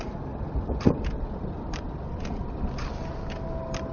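Outdoor ambience: a low, steady rumble with sharp snaps at irregular intervals, roughly every half second.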